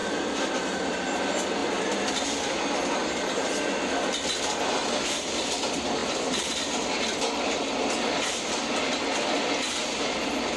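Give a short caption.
Ship-to-shore container crane's trolley and hoist machinery running, heard from the operator's cab as the spreader travels out over the ship: a steady mechanical rumble with frequent clicks and clacks.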